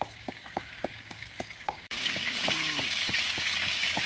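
A pestle knocking in a mortar, about three sharp strikes a second. A little over one and a half seconds in, the sound switches abruptly to a loud, steady sizzling hiss like frying, with a few knocks still heard under it.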